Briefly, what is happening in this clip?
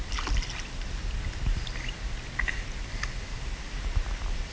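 Swimming-pool water lapping and trickling gently around a camera held at the surface, with scattered small splashes and crackles.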